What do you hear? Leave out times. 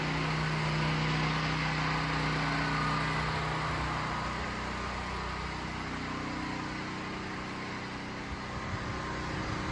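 A small engine running steadily throughout, its pitch shifting a little now and then.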